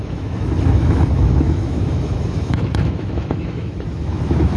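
Distant fireworks display: a continuous low rumble of booms that swells and fades, with a couple of sharp cracks near the middle.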